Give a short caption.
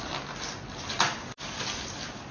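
Plastic packaging and bubble wrap rustling and crinkling as a parcel is unwrapped by hand.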